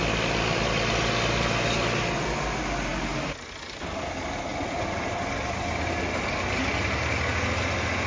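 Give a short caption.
Diesel tractor engines, a Massey Ferguson 240 among them, running steadily while working.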